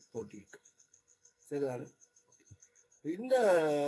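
Cricket chirping steadily, a thin high pulse repeating about five times a second, under a man's lecturing voice.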